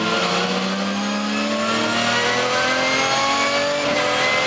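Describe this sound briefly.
BMW S50B32 3.2-litre straight-six of an E36 M3 race car, heard from inside the cabin, pulling up through the gears with quick upshifts on its sequential gearbox.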